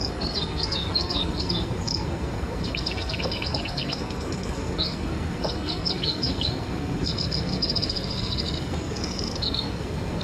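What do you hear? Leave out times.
High songbird phrases: several runs of quick descending chirps and short rapid trills, with short pauses between them, over a steady background hiss.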